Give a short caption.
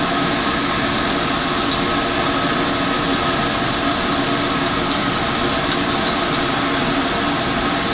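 Steady mechanical hum, with a few light clicks and taps now and then.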